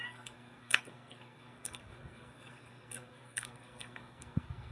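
A cat meows once, briefly, near the start. Then come scattered wet mouth clicks and chewing of soft fruit, with low thuds of chewing near the end.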